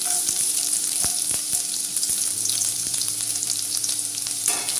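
Chopped garlic sizzling and crackling in hot oil in a kadai, with a few sharp clicks.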